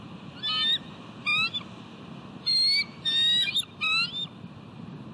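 Bald eagle calling: five short bursts of high, rapid, stuttering chitter notes over about four seconds, the middle bursts the loudest.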